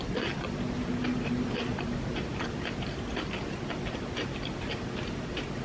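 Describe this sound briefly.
Chewing a mouthful of flaky cream cheese Danish pastry: soft, irregular wet mouth clicks and smacks.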